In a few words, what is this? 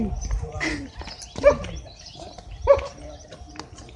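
animal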